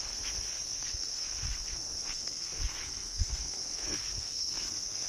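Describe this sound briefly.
A steady, high-pitched insect chorus keeps up without a break, with a few soft low thumps under it.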